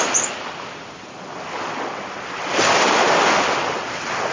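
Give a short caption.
Ocean surf: waves washing in and ebbing away in slow swells.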